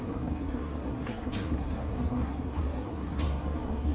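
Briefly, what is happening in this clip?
Chalk writing on a blackboard: scattered short taps and scratches, over a steady low hum.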